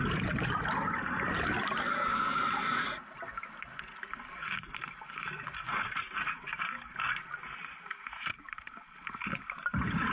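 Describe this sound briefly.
Open-circuit scuba diver breathing through a regulator underwater.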